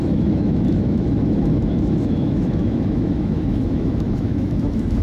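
Cabin noise of a Boeing 737 rolling out on the runway after touchdown: a steady low rumble from the engines and the landing run, heard through the cabin.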